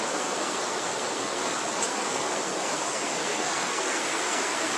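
Fast-flowing river rushing steadily.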